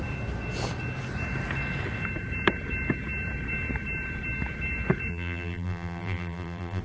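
Railroad grade-crossing warning bell ringing as a steady high chime while the crossing lights flash, stopping about five and a half seconds in, over a low rumble of wind and outdoor noise. A few light clicks come in the middle.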